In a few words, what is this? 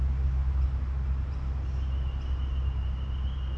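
engine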